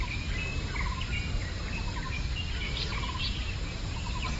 The morning of the hill park, Birdsong, Sony PCM D50 + Soundman OKM II